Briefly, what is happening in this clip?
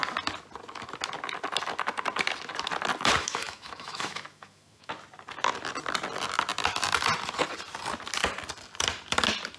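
Paperboard packaging of a Kinder advent calendar being handled and torn open.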